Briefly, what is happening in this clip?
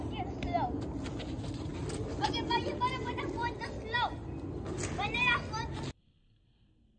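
Outdoor yard ambience.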